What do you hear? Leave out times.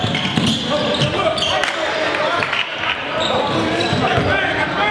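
Basketball game sounds in a gym: a ball bouncing on the hardwood court over indistinct calling voices of players and onlookers.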